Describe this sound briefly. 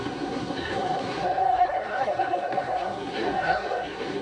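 Cab noise of the steam locomotive Reno under way.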